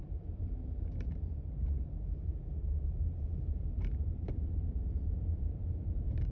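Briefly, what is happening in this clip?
Car driving on the road.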